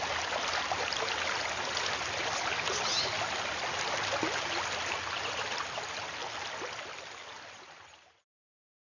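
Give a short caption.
Steady rushing of a shallow river running over rocky riffles, a continuous even wash of water noise.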